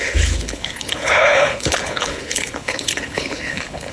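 A man chewing a mouthful of banana: soft, wet mouth clicks, with a louder breathy sound about one and a half seconds in.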